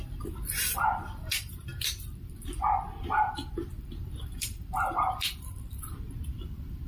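A dog barking in the background: five short barks in three bunches, one, then two, then two. Sharp clicks come in between, over a steady low rumble.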